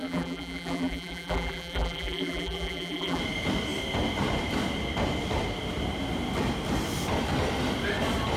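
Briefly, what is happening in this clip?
JR West 225 series electric train accelerating away, its Hitachi IGBT inverter whining in rising tones over steady high notes, with wheels clacking over rail joints and points.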